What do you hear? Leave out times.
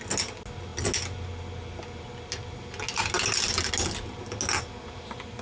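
K'nex ball machine running: plastic balls clattering and clicking through the plastic track and elements in irregular bursts.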